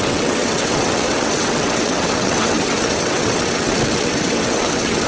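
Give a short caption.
Engine of a DL2 light motor draisine running steadily as the trolley travels along the rails, a loud continuous drone.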